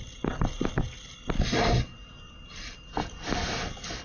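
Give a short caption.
Stylus tapping and scratching on a tablet screen during handwriting.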